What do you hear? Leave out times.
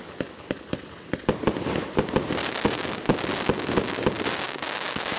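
A 120-shot, 30 mm fireworks cake firing shot after shot in fast, unbroken succession: sharp launch thumps and aerial bursts overlapping.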